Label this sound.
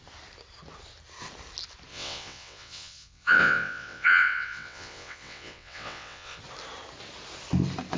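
dog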